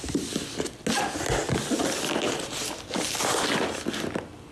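Cardboard shipping box being opened by hand: a sticker seal torn off the lid, then the cardboard flaps pulled open with scraping, rustling and several sharp snaps, dying away near the end.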